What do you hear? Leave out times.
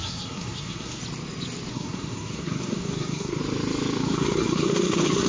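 Small motor scooters riding past on a narrow road.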